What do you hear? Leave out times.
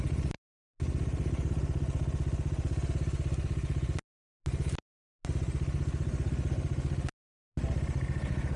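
Bajaj Dominar's single-cylinder engine running while the bike is ridden, heard from the rider's position with wind rush.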